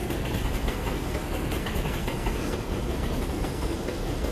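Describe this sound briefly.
An R62A subway train accelerating out of an elevated station.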